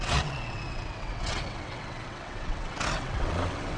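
A heavy pulling-tractor engine running at low revs, with a high whistle slowly falling in pitch and three short hisses about a second or so apart.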